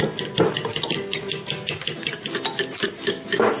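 A spoon beating garlic yogurt in a glass bowl, clinking against the glass in a quick steady rhythm of about four or five strokes a second, with one louder knock near the end.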